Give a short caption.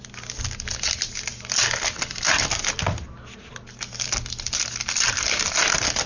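Foil wrappers of 2019 Panini Diamond Kings baseball card packs being torn open and crumpled by hand, crinkling in repeated bursts with short pauses between packs.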